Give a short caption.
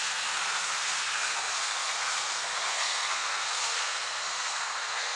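Boeing 737-900ER's CFM56-7B turbofan engines on the landing rollout.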